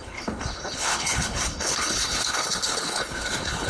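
Duc Plow, a small hand-pushed turning plow, with its steel point scraping and cutting through dry, clumpy garden soil: a run of irregular crunches and scrapes.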